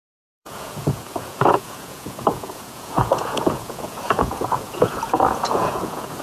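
Kayak being paddled, starting about half a second in: irregular knocks and splashes as the paddle works the water and taps the hull.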